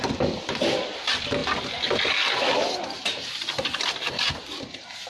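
Plastering trowel scraping and tapping wet cement mortar against a concrete slab edge: a run of short scrapes and knocks, with a longer scrape about two seconds in.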